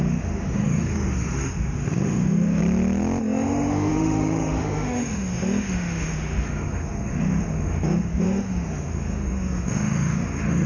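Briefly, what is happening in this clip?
Polaris Scrambler XP1000 quad's twin-cylinder engine running hard off-road, its pitch rising and falling over and over as the throttle opens and closes.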